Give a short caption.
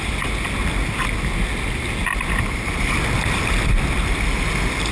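Choppy river waves slapping and splashing against a kayak's hull, with wind noise on the microphone.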